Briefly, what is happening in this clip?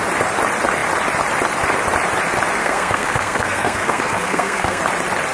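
Large audience applauding steadily: many hands clapping together in a dense, unbroken patter.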